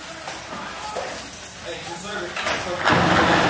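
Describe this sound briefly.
Belt-fed M240 machine gun firing in several bursts indoors.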